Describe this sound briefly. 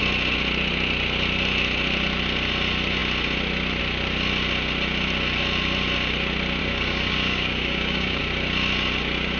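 Portable engine-driven high-pressure breathing-air compressor running steadily under load while it fills a paintball compressed-air tank.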